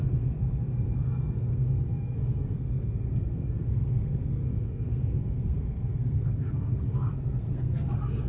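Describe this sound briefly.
Cabin noise of an Embraer 195 airliner in the climb after take-off: the steady low roar of its GE CF34 turbofans and the airflow, with two thin engine tones held steady through it.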